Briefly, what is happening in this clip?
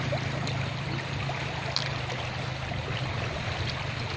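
Shallow river running over stones, a steady trickling wash, with scattered sharp clicks and knocks as river snails and stones are handled in the water.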